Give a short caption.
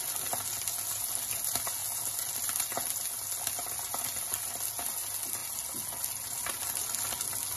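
Mackerel fillets frying skin-side down in hot oil in a pan: a steady sizzle with small crackles and pops throughout.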